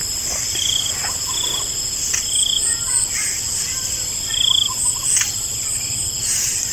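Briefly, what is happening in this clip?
Insects chirring steadily in a high, finely pulsing drone, with short, clear chirps now and then.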